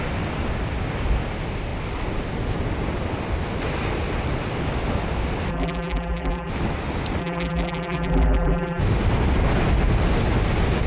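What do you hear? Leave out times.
Ocean surf breaking on a rocky reef and washing over the flat rock shelf, with wind buffeting the microphone.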